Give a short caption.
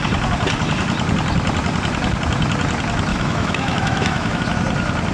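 A small engine running steadily with a fast, even pulse, with a few sharp clicks over it.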